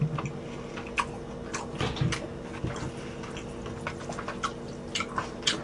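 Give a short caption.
A person chewing food close to the microphone: faint, irregular wet smacks and clicks.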